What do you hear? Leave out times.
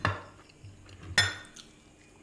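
A person eating curry and rice by hand, close to the microphone: chewing, and fingers mixing rice on a plate, with many small clicks.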